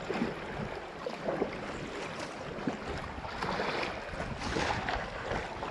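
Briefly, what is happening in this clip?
Whitewater rushing past a kayak's hull.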